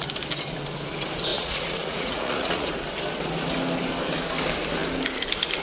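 Bicycle riding over a rough concrete path: steady tyre and rolling noise with scattered clicks and rattles from the bike.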